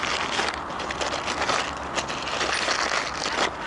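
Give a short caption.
Paper burger wrapper crinkling and rustling in irregular crackles as it is unwrapped by hand.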